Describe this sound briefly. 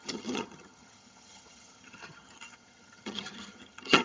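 Light knocks and clicks of a small 3D-printed plastic garbage can being handled and turned on a wooden desk.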